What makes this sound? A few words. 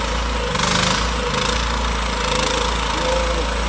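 excavator engine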